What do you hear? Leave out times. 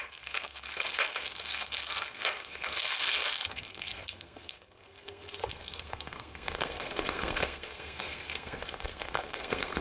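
Clear plastic packaging wrap crinkling and rustling in irregular bursts as it is handled and pulled off a new bag's leather shoulder strap.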